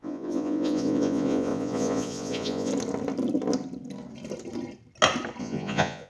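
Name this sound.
running water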